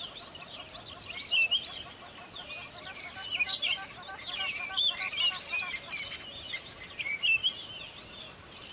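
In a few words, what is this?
birds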